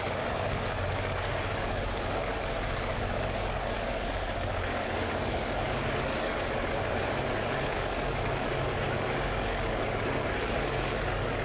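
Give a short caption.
Freight train cars rolling steadily over a level crossing, a continuous rumble of wheels on rail.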